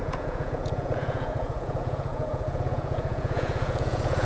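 Motorcycle engine running steadily under way, a fast even pulsing of the exhaust, growing a little louder near the end.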